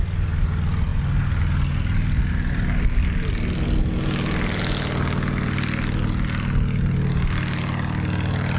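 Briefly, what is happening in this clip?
Boeing Stearman biplane's radial engine and propeller at full takeoff power as it rolls and climbs out overhead.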